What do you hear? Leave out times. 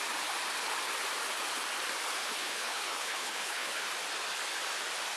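Shallow mountain stream flowing over rocks and pebbles, a steady rushing and babbling.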